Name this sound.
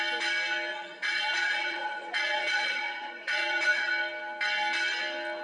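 church bell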